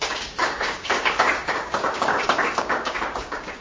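Audience clapping after a spoken word poem, dying away near the end.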